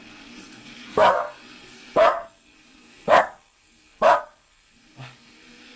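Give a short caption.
Corgi barking.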